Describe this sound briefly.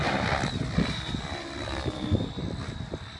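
Align T-Rex 700E electric RC helicopter in flight.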